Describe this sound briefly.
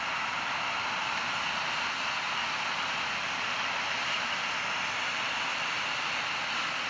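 Freight train of covered wagons behind a Škoda class 44 electric locomotive rolling past on the rails.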